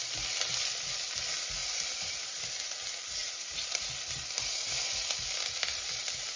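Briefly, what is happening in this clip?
Chopped lemongrass and onion sizzling steadily in hot oil, being fried until golden, while a silicone spatula stirs them, with soft irregular knocks and scrapes of the spatula against the pot.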